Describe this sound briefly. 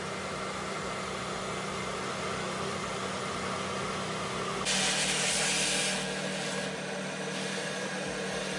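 Coin-operated rice polishing machine running with a loud, steady mechanical noise, polished rice pouring from its outlet into a bag.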